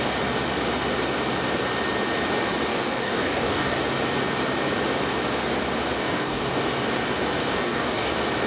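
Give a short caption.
Steady drone of a P-3 Orion's four Allison T56 turboprop engines heard inside the cockpit, with a thin steady whine over a constant rushing hiss.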